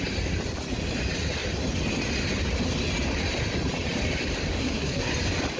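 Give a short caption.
Freight train of covered hopper cars rolling past: a steady, loud rumble and clatter of steel wheels on the rails.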